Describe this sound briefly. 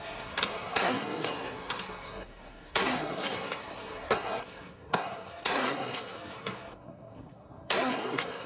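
Rifle shots from a .50 Beowulf fired through a .50 BMG muzzle brake.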